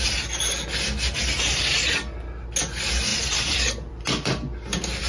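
A flat file held in a jig rasps metal-on-metal along a chainsaw bar's rails in three long strokes, dressing the worn, uneven rails level and square. Two sharp knocks come about four seconds in.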